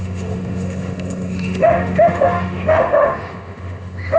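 A dog barking, a quick string of short barks about two seconds in, then another run starting near the end.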